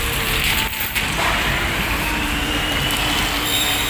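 Traffic noise from a wet road, with a thin whine that rises from about one and a half seconds in and holds as a steady high tone near the end.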